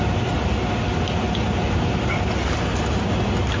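Steady low background hum with a faint steady tone, and two faint light ticks about one and a half seconds in.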